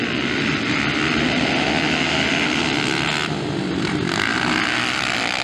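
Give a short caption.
Several dirt bikes racing.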